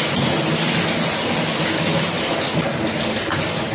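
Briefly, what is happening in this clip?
Kitchenware being handled: a bowl and a metal pan clinking and knocking now and then.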